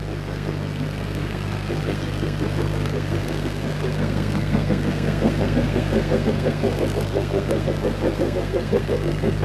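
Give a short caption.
Steam locomotive working hard.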